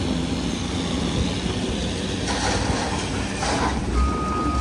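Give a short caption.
Heavy earthmoving machinery working.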